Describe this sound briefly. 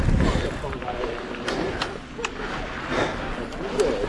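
Mountain bike rolling along a dirt singletrack: knobby-tyre noise and wind rumble on the handlebar-mounted camera, with scattered clicks and rattles from the bike over bumps.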